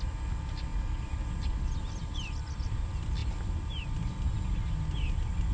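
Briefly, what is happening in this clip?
Wild birds calling over and over with short, high, downward-sliding notes, over a constant low rumble and a faint steady whine.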